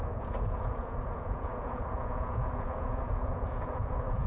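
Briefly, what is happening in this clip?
Riding a RadRover Step-Thru 1 fat-tyre electric bike at a steady pace: wind rumbling on the microphone over a steady hum from the hub motor and tyres.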